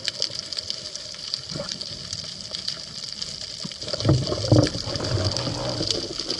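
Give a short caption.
Muffled underwater noise from a camera sealed in a waterproof housing on a speargun: faint scattered clicks and water movement, with a steady high tone throughout.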